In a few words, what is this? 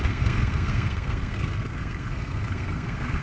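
motorcycle engine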